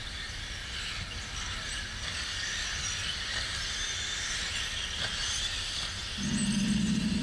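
Radio-controlled model cars running on a track: a faint high whine that rises and falls as they lap. About six seconds in, a louder low hum comes in.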